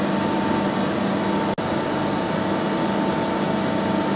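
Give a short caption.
A CNC travelling-column bed milling machine running under power.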